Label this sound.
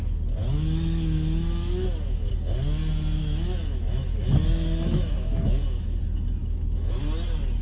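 chainsaw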